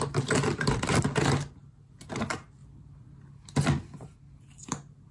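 Makeup containers and tools clicking and clattering as they are picked up and handled close by: a dense run of clatter for about two seconds, then three short clicks spaced over the next few seconds.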